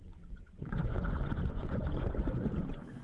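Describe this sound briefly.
Scuba diver breathing through a regulator underwater.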